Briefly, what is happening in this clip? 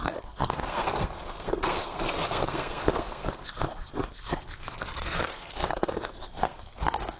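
Crushed ice being bitten and chewed close to the microphone: a dense, continuous run of crisp crunches. A metal spoon scrapes and scoops through the ice in a plastic tub between bites.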